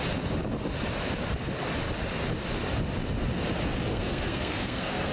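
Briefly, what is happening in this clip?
Ocean surf washing and breaking against a rocky shoreline, a steady rushing noise, with wind buffeting the microphone as a low rumble.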